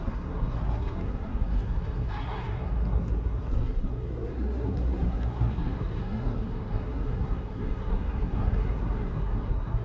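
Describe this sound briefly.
City street traffic heard from a bicycle riding along a roadside bike path.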